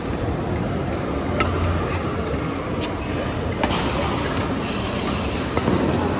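Badminton rally: rackets striking the shuttlecock in sharp hits every second or two, the loudest about three and a half seconds in, over a steady hall background.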